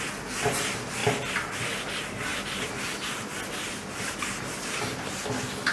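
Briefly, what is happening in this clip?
Hand-held whiteboard eraser rubbed across a whiteboard in short, irregular wiping strokes.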